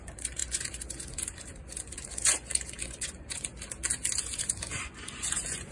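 Foil wrapper of a Pokémon card booster pack crinkling and tearing as it is pulled open by hand, in a run of short crackles, loudest about two and a half seconds in.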